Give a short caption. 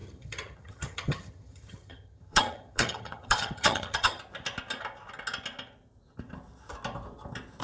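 Steel bolt and nut being tightened by hand tools to fasten a leg onto a Traeger Pro 575 pellet grill. Irregular metallic clicks, rattles and scrapes of tool, washers and bolt come in uneven clusters.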